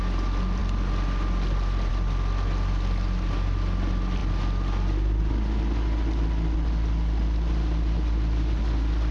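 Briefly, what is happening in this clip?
Small outboard motor running steadily at low speed.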